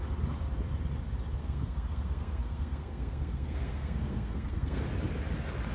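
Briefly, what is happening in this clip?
Diesel locomotive idling with a steady low rumble.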